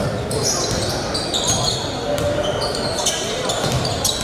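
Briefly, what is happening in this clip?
Live court sound of a basketball game in an echoing gym: the ball bouncing on the hardwood, short squeaks of sneakers on the floor, and the chatter of voices from the crowd and players.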